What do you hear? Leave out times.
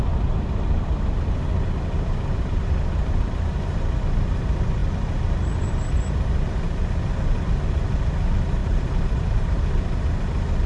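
Road traffic noise heard while riding an electric scooter.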